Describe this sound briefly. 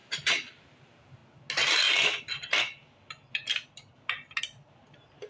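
Large plastic Lego bricks clattering and clicking as hands rummage through a loose pile and fit bricks together. The sound comes in irregular bursts of rattling with short pauses between them.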